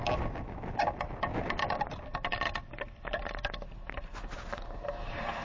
Batman Bridge, Tasmania squeaky cable
Tamar River TAS, Australia